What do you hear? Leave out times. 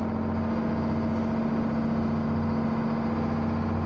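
Boat engine running steadily, a loud low drone with a constant hum, over a wash of water and wind noise.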